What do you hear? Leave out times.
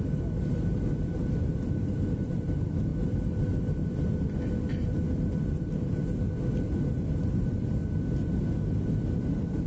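Jet airliner cabin noise on final approach: a steady drone of engines and airflow, with faint steady tones riding over it.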